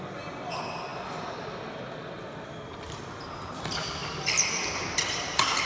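Sports shoes squeaking in short high squeals on a wooden indoor court during a badminton rally. In the second half there are a few sharp racket strikes on the shuttlecock, the sharpest about five and a half seconds in.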